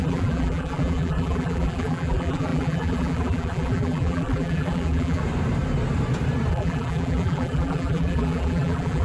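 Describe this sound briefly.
Tractor engine running steadily under load, heard from inside the cab while it drives a straw baler.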